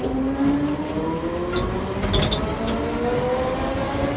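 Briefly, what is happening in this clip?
Electric drive of a 1954 Fargo truck converted to battery power, whining and rising steadily in pitch as the truck accelerates, heard inside the cab over road rumble.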